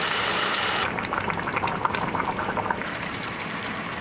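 Thick curry simmering on the stove: a steady hiss, then about two seconds of quick bubbling pops, then a steady hiss again.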